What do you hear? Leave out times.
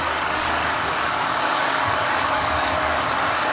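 Adelaide 3000-class diesel railcars running past.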